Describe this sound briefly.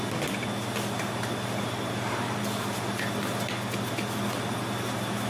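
Steady low mechanical hum with a few light knocks and clicks.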